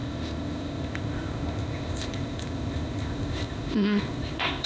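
Steady low hum in the room. A woman gives a short closed-mouth "mm" of approval about four seconds in while tasting chili, then a click and a short sharp clatter come near the end.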